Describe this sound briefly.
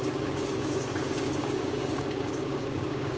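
Range hood blower running with a steady hum, over the sizzle of tilapia fillets frying in hot oil.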